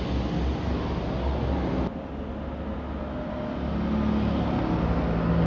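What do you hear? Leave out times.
Steady low rumble of a running motor vehicle.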